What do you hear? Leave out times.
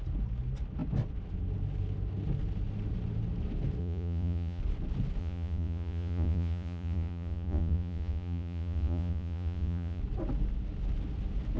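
Rain tapping on a car windshield in scattered sharp ticks, over the steady low rumble of an Acura MDX driving on a wet road, heard from inside the cabin.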